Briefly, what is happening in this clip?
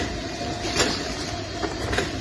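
SPM-80 sauce sachet packaging machine running: a steady mechanical hum and rumble with a regular clicking beat from its sealing and cutting cycle as filled sachets are made.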